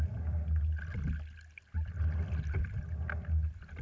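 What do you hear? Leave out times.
Skin-on-frame rowing wherry under way.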